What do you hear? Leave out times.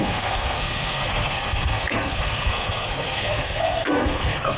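Stir-frying greens in a hot pan: a steady sizzle.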